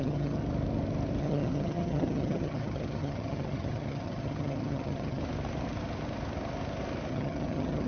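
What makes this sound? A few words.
engine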